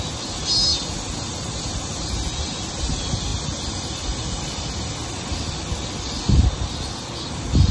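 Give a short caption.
Cicadas singing.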